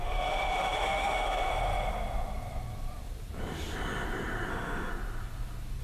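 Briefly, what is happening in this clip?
A man doing ujjayi (ocean) breathing: slow, audible breaths drawn past a slightly contracted throat, a soft whispered 'huhh' that sounds like waves.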